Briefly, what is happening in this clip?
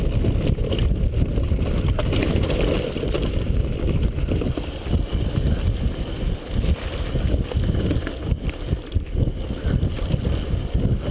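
Wind buffeting an action camera's microphone, mixed with the rattle and jolts of a downhill mountain bike ridden fast over a rough dirt and stone trail.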